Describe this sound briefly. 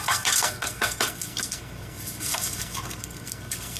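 Metal pliers and broken pieces of a dead carbon-zinc lantern battery clinking and scraping on a metal tray in irregular clatters, as the corroded casing is broken apart.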